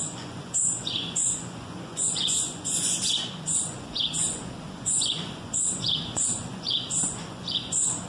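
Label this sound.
sparrow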